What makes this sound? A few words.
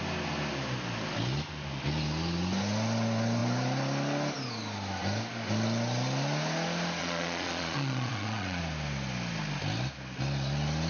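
car engine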